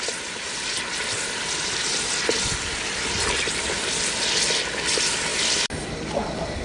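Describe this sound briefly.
Octopus cooking in a steaming metal pot over a wood fire, a steady hiss, with a ladle stirring and clinking against the pot a few times.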